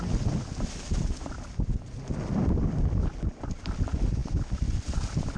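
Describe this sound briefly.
Wind rushing over the microphone of a camera riding on a mountain bike descending a rough dirt forest trail, with constant knocks and rattles as the bike jolts over roots and stones.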